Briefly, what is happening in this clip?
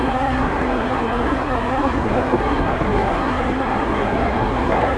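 Running noise inside a JR 209-2100 series electric commuter train's motor car (MoHa 209-2171, MT73 traction motors) at speed: a steady rumble of wheels on the rails.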